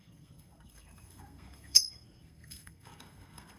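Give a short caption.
Lovebirds in a cage: three loud, very short high-pitched chirps spread through, with soft chattering and brief wing flutters between.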